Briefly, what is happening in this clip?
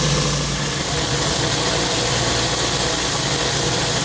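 Belt grinder running, with a steel knife blank pressed against the abrasive belt: a steady grinding hiss over the machine's motor hum.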